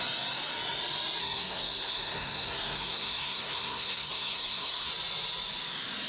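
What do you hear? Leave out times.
Hose-fed brazing torch flame burning steadily with a loud, even hiss while a copper pipe coupling is brazed.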